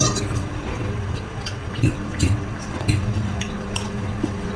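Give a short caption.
Metal spoons and forks clinking and scraping on ceramic plates as people eat, in irregular clicks.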